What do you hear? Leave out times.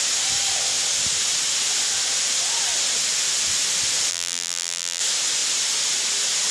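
Waterfall splashing into a pool: a steady, even hiss of falling water.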